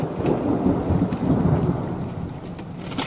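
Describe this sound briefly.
Heavy rain beating on a moving car's roof and windshield, heard from inside the car.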